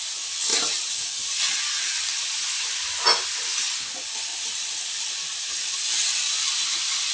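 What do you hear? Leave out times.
Chowmein noodles and vegetables sizzling in hot oil in a metal kadai as they are stir-fried, with a metal spatula clinking and scraping against the pan at irregular moments.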